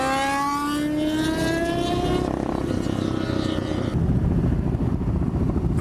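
Suzuki DR650 supermoto's single-cylinder engine accelerating, its pitch rising steadily for about three seconds, then steady engine and wind noise while riding, louder in the second half.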